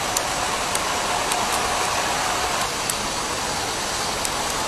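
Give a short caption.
Tracked armoured fighting vehicle running, a steady noisy drone of engine and tracks with a faint higher whine that shifts several times.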